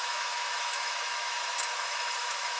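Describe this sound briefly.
Long-handled ratchet wrench clicking in short irregular runs, with metal tool clinks, as the camshaft cap bolts on a cylinder head are tightened.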